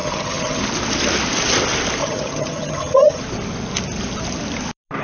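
Small waves washing against jetty rocks, with steady wind on the microphone. About two and a half seconds in, one short, loud rising squeak cuts through.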